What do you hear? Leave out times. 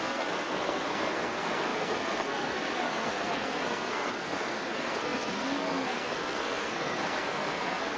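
Floodwater in a swollen river rushing steadily, a continuous even noise of fast-flowing water.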